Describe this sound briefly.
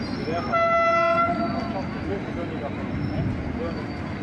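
A horn sounding in three single-pitched blasts.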